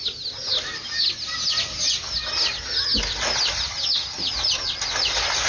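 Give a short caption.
Bird chirping.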